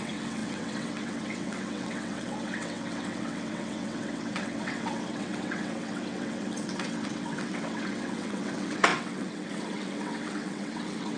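Reef aquarium running: a steady low hum from its pumps with faint water trickling and dripping. One sharp click about nine seconds in.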